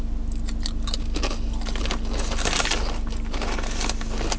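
Crunching and chewing on waffle-cut potato chips: a string of short crisp crunches, with the chip bag crinkling as a hand goes into it.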